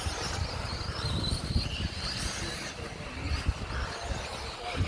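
Electric 1/10-scale RC off-road buggies lapping a clay track: the faint high whine of their motors rises and falls as they accelerate and brake, over a constant low rumble.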